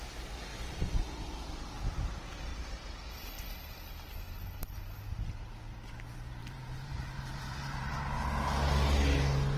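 Car passing close on a wet, slushy road: engine hum and tyre hiss swell to a peak about eight and a half to nine and a half seconds in and then fade, over steady background road traffic.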